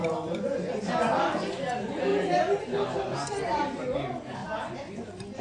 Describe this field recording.
Bar interior of Café de Oranjerie. Recorded with Zoom H2 internal mics.